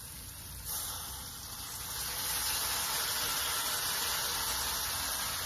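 Crab in hot curry oil sizzling in a pot as seasoned water is poured in. The sizzle swells about half a second in and again about one and a half seconds in, then holds steady.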